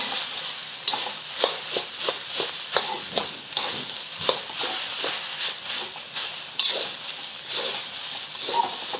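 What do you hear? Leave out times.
Rice frying in a hot steel wok, sizzling as a steel spatula scrapes and taps against the pan, stirring and breaking up the grains.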